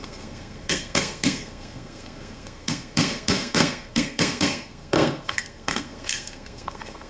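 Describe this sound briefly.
Sharp taps and clicks of wood and metal as a small wooden foot is tapped onto the plunger of a dial indicator mounted in a wooden gauge.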